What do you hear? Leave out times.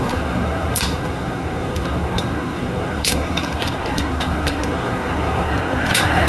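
A few sharp, scattered clicks from an RJ45 crimping tool and a plastic network plug being worked onto an Ethernet cable.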